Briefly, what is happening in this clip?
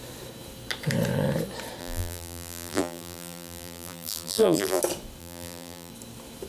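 SRAM Force 22 DoubleTap road shifter's ratchet mechanism clicking in quick runs as the lever is pumped over and over, working fresh wet lube into the internals.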